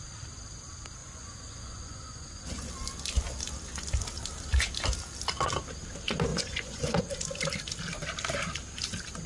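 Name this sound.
water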